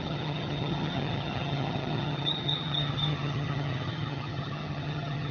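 Road traffic with scooters and cars running past, a steady low rumble. A little under two and a half seconds in comes a quick run of four short high-pitched peeps.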